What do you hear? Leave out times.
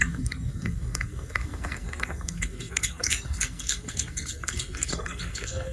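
A young kitten suckling milk from a feeding bottle: a run of quick sucking clicks, with small noises from the kitten now and then.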